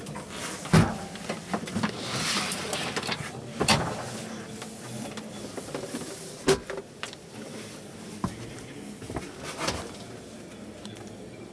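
Several sharp knocks and clicks inside a truck cab, loudest about a second in, with others near four, seven and ten seconds, over a steady background of exhibition-hall noise. A hiss rises about two seconds in and fades a second and a half later.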